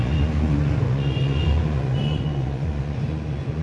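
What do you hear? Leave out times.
Hitachi G10SS2 angle grinder motor running on a test run with freshly fitted carbon brushes.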